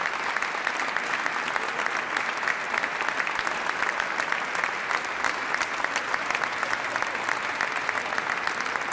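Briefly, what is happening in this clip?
Audience applauding.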